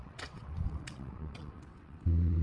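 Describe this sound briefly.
Village chickens.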